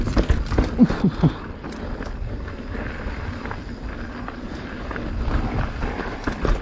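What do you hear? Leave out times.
Mountain bike ridden down a rough downhill track: a continuous rush of tyres and air, with dense, irregular clattering and knocks as the bike rattles over the bumps.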